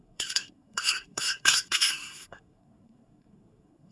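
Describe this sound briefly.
A metal spoon clinking and scraping against a small metal cup as thick yogurt is knocked out into a ceramic mixing bowl.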